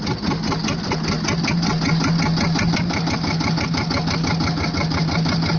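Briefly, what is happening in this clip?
A fishing boat's inboard engine running steadily at low speed, a fast, even chugging with a constant low hum.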